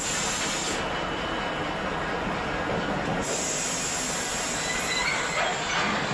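Train running on rails, a steady rolling noise with a hiss coming and going and short wheel squeals in the last second or so.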